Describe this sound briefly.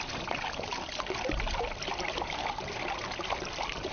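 Water trickling and splashing steadily from a garden pond water mill's outlet into the pond.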